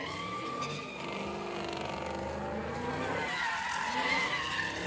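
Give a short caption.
Tyres screeching as a car spins donuts on asphalt.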